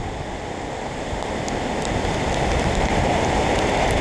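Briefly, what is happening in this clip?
Airflow rushing over the microphone of a camera flying on a tandem paraglider, swelling and fading as the glider turns. A wavering whistle rides on it.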